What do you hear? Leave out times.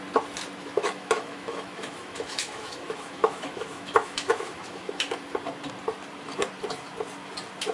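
Kitchen knife slicing raw gurnard into thin sashimi strips on a wooden cutting board: irregular sharp knocks of the blade meeting the board.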